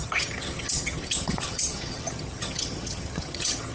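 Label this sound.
gum chewing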